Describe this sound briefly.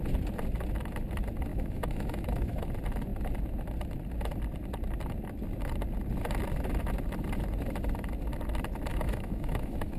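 A vehicle driving slowly over a rough dirt trail, heard from inside the cab: a steady low rumble of engine and tyres, with a few sharp knocks and rattles.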